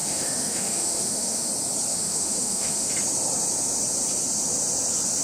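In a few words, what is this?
insects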